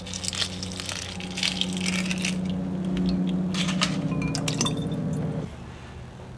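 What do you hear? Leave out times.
Kitchen sounds of handling hard-boiled eggs.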